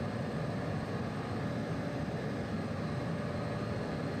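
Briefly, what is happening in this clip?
Gas furnace running: a steady mechanical hum and rush from the inducer blower and burner section.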